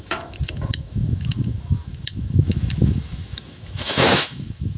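Lit fuse of a kwitis, a Filipino stick rocket, fizzing with scattered sharp crackles and pops. About four seconds in comes a loud rushing hiss, about half a second long, as the rocket launches off its stick.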